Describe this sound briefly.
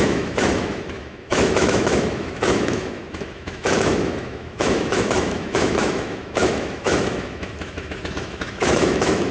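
Consumer fireworks battery (cake) firing shot after shot: repeated launch thumps and aerial bursts with crackling.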